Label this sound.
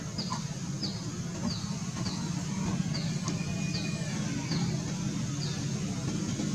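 bird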